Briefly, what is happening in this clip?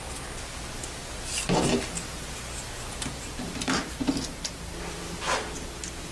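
A hobby knife cutting heat-shrink tubing against a work board, heard as scattered light clicks and taps as the blade goes through and the small pieces and tools are handled.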